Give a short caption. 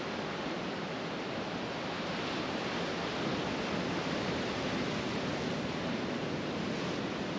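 Ocean surf washing onto the beach at high tide.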